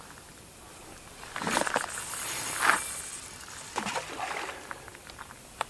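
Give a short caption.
A feeder rod is cast from a spinning reel.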